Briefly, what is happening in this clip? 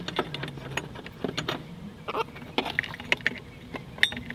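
Scattered light clicks, taps and rattles of small parts as hands unfasten and lift a rubber and plastic connector piece out of the engine wiring, the engine off.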